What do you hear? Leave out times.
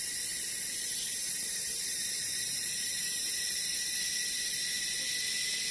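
Chorus of tropical forest insects buzzing steadily at a high pitch.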